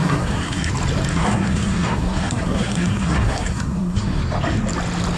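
A boat's engine running steadily, a low hum, with wind and water noise.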